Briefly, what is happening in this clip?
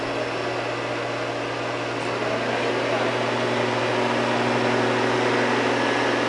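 Two Hoover upright vacuum cleaners, a Turbopower Boost and a Junior, running together at full power with a steady whine.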